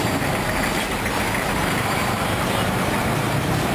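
Busy street traffic: the engines of a minibus taxi, a truck and motorcycles running as they pass close by, over a steady wash of road noise.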